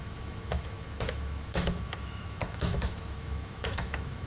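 Computer keyboard keys pressed one at a time: about eight separate keystrokes with uneven gaps between them, over a faint steady low hum.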